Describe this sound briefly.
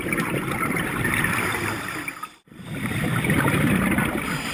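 Scuba divers breathing through regulators underwater.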